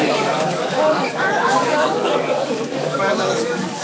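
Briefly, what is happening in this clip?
Many students talking at once in a crowded school hallway: a steady babble of overlapping voices with no single clear speaker.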